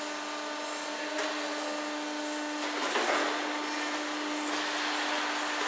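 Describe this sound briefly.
Plastic injection moulding machine running on trial, its hydraulic pump motor giving a steady hum.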